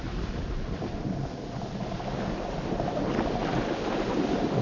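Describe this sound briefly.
Wind buffeting a moving 360 camera's microphone while snowboarding downhill.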